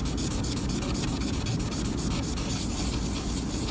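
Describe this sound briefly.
A small metal screw rubbed back and forth by hand on fine abrasive paper to smooth the edges of its threads.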